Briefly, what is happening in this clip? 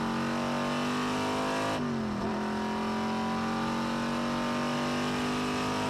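1972 Corvette race car's small-block Chevy V8 under load, heard from inside the cockpit. The note holds steady.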